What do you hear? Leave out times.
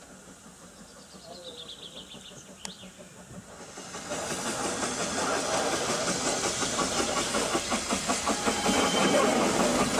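A Hudswell Clarke side tank steam locomotive and its train of goods wagons passing close by on the adjacent track.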